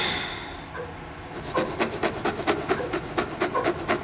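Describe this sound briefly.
Two short breaths.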